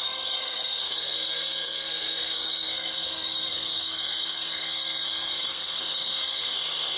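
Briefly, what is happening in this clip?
Toy remote-control helicopter hovering, its small electric motors and rotor giving a steady high-pitched whine.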